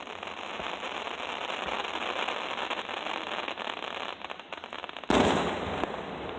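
Aerial fireworks: a dense stretch of crackling, then a shell bursting with a sharp loud bang about five seconds in, followed by more crackle and a few sharp cracks near the end.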